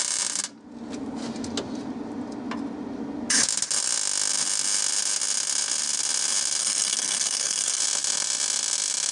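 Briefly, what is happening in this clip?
Electric arc welding on steel bodywork.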